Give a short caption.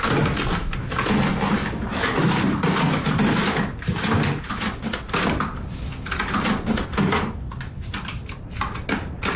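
Rummaging through a bathroom vanity drawer: small boxes and packets rustling and clattering in quick, irregular bursts.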